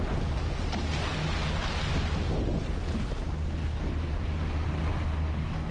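Steady low drone of outboard motors on a boat under way, with wind buffeting the microphone and the wake's water rushing.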